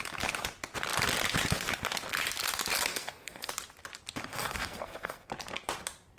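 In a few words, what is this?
candy wrapper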